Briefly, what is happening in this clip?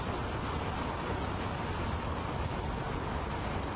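Wind rushing past an open car window at speed and buffeting the microphone, over road and car noise.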